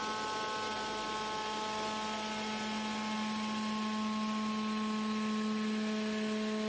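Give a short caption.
CNC glass-milling machine running steadily as its diamond milling cutters grind glass under a water coolant spray. It gives a steady, even-pitched motor whine with overtones over a constant hiss.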